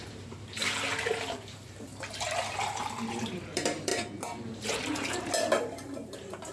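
Coconut milk poured from a metal bowl into a saucepan, splashing in spells, with a few clinks of metal vessels.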